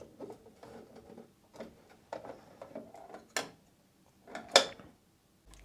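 Small plastic clicks and knocks from the 3D-printed top cover of an espresso machine being handled and pressed into place, with a sharper click about three and a half seconds in and the loudest one near five seconds.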